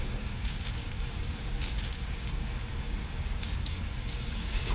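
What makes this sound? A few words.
airbrush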